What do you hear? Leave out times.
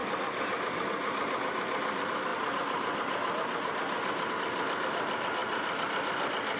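Vintage farm tractor's engine running steadily as it drives slowly past close by, with a knocking beat.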